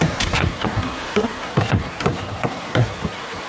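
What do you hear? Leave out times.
Muddy floodwater of a river running high, over six feet, rushing steadily past a canoe.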